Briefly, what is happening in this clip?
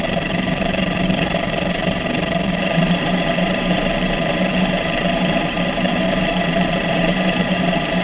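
Electric thruster motor and propeller of a REMUS 100 autonomous underwater vehicle running steadily underway: a continuous mechanical hum with a strong low drone and several steady higher tones.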